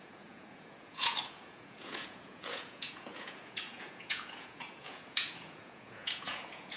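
A crisp bite into a raw slice of ambarella (cóc fruit) about a second in, the loudest sound, followed by crunchy chewing with a crunch about every half second.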